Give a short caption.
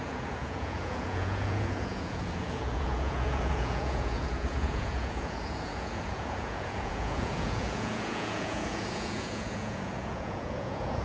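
Road traffic at a city intersection: vehicle engines and tyres passing.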